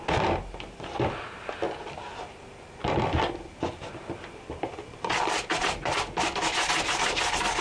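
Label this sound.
shoe rubbing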